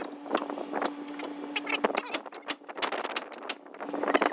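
Hand tools clinking and tapping on metal suspension parts in quick, irregular clicks, over a steady hum.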